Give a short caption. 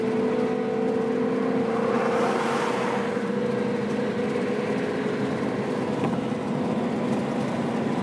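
A car's engine and road noise at highway speed, heard from inside the cabin.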